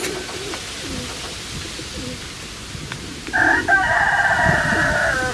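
A rooster crows once, about three and a half seconds in, a single call of about two seconds that is the loudest sound here. Before it, pigeons coo low and softly.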